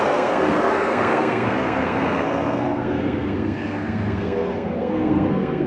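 Pack of racing motorcycles accelerating hard off the start line at high revs. The engine noise is loud and eases slightly as the bikes pull away down the straight.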